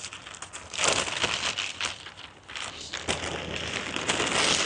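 Crinkling and rustling of a dragon kite's thin fabric sail and tail being handled and shaken out, in irregular crackly bursts that are louder about a second in and again near the end.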